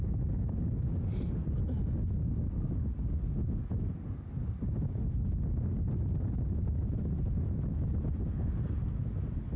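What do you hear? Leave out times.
Strong wind buffeting the camera microphone.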